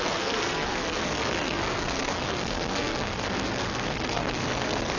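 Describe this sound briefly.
Rally car driven hard along a tarmac special stage, heard from inside the cabin: engine and tyre and road noise blending into a loud, steady roar.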